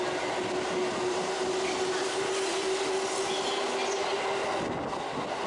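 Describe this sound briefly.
JR East 205 series electric commuter train pulling away from a station platform. Its motors whine, rising in pitch as it picks up speed, over the clicking of wheels on the rails. The sound grows loud as the cars pass close by.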